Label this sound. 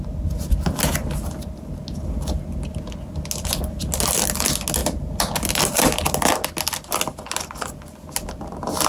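plastic packaging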